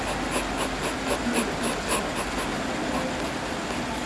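Graphite pencil scratching on sketchpad paper in short, quick repeated strokes, about four a second, as lines are shaded in.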